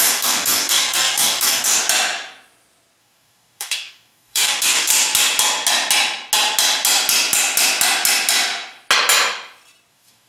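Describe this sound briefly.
Rapid hammer blows on a 16-gauge cold-rolled steel fender panel held over a steel dolly, roughing in the fender shape by hand.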